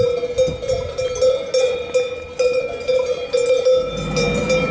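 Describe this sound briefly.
Cowbells on grazing cattle ringing without a break, several bells clanking unevenly as the cows move and graze.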